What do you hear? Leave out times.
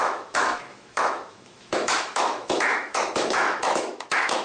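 A slow clap.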